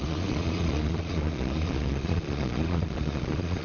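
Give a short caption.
Vehicle engine running steadily under wind and road noise while driving fast.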